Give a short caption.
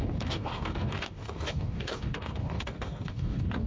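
Irregular knocks and clatter of crates being handled and opened, over a low rumble.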